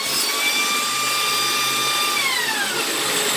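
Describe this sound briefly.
Electric angle grinder switched on and off.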